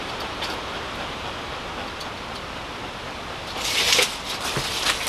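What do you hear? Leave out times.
Shovel digging and scraping in stony forest soil.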